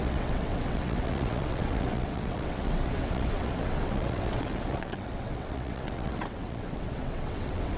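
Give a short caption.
Steady urban background noise: a constant low rumble of road traffic.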